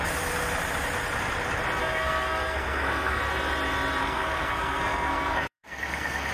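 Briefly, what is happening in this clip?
Semi-truck diesel engines idling with a steady low rumble.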